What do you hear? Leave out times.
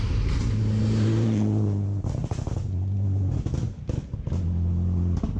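Rally car engine revving hard, the pitch climbing and dropping back several times as it shifts gear, with sharp crackles between the shifts.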